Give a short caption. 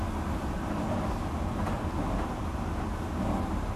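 Running sound of a JR Kyushu 305 series electric train heard inside a motor car.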